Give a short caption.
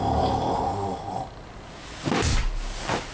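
A string of short sounds.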